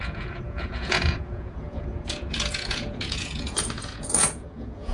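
Dominoes and small plastic parts of a chain-reaction machine clattering and clinking against each other and the wooden floor, in a string of short rattling runs that grow busier and louder toward the end.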